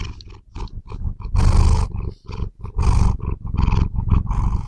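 Domestic tabby cat purring loudly close to the microphone, the purr swelling and fading in uneven pulses.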